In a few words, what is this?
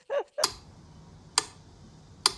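water tap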